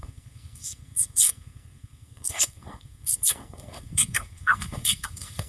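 Grey francolin at close range giving a dozen or so short, sharp squeaky notes, irregularly spaced, over a low wind rumble.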